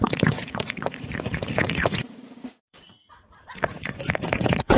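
Black kitten eating from a bowl: quick, irregular clicks of chewing. They stop for about a second and a half in the middle, then start again.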